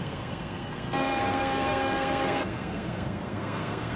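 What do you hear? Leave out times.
Steady engine and machinery noise at sea, changing abruptly several times.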